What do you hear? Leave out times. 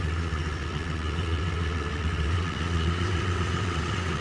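BDŽ 75000 series narrow-gauge diesel locomotive running close by, its engine note rising in pitch, with a run of wheel clicks over rail joints.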